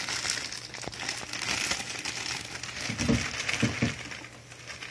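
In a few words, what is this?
handling noise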